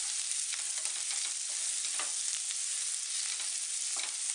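Sliced onions and green chillies sizzling steadily in hot oil and ghee in a pressure cooker while being stirred, with a few sharp scrapes of the utensil against the pan.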